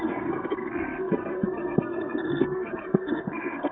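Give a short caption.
Creality Ender 3D printer running: a steady mechanical whir from its stepper motors and fans, with frequent small irregular clicks.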